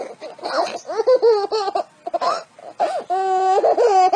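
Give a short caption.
Baby laughing in repeated high-pitched bursts of giggles, with short pauses between them.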